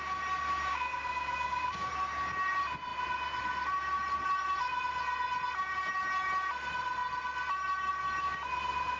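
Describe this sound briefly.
Swedish police car siren.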